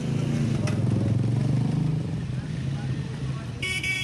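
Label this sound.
motorcycle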